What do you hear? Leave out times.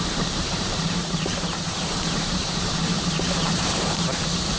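Outdoor ambience: a steady high hiss with a few faint short chirps scattered through it, over a low steady hum.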